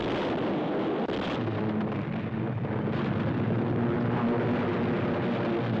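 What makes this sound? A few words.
gunfire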